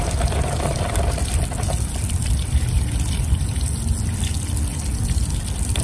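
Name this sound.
pouring water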